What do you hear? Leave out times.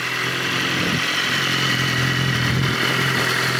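BMW S1000RR's inline-four engine idling steadily, holding an even note throughout.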